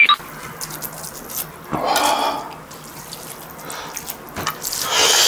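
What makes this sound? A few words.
noodle slurping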